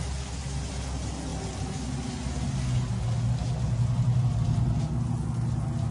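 A car's engine passing on the street, its low hum building to a peak about three and a half seconds in and then fading.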